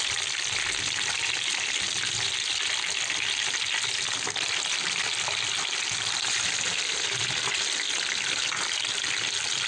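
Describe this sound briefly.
Fish pieces sizzling steadily as they shallow-fry in hot oil in a pan, with a few light knocks of a wooden spatula turning them.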